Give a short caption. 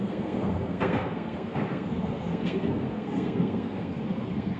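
An 81-722.1 metro car running at speed through a tunnel, heard from inside the car: a steady loud rumble of wheels and running gear.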